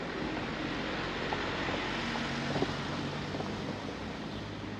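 Traffic noise from a passing vehicle, with a low hum. It swells to a peak about halfway through, then eases off.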